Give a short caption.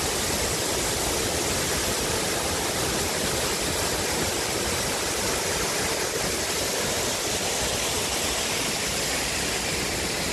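Rushing water from a waterfall and whitewater river rapids, a steady rush with no rhythm or pitch.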